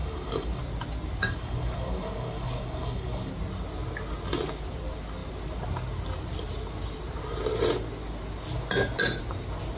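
Metal cutlery clinking and scraping faintly against a ceramic plate and mug while eating, over a low steady hum. Two sharp clinks a little after eight and a half seconds in are the loudest, and a short louder clatter comes just before the end.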